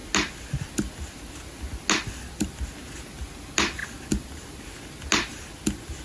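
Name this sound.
computer click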